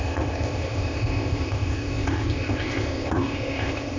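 Whisk stirring brownie batter in a stainless steel mixing bowl, clinking against the metal a few times, loudest about three seconds in, over a steady electrical hum.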